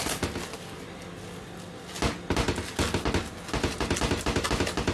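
Cling film being pressed down over a glass dish and around its rim, crinkling in quick crackles. A short rustle at the start, then a dense run of crackling from about two seconds in.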